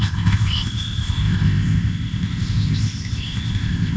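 A steady high insect drone, cricket-like, with a few short scattered chirps over it and a low steady hum underneath.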